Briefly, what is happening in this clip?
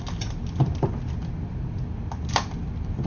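Baseball cards being handled and a shiny wrapped card pack crinkling as it is torn open.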